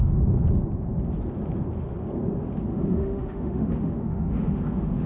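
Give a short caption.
A low, steady outdoor rumble with scattered faint crackles.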